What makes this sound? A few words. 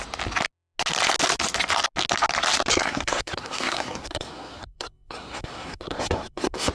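card pack wrapper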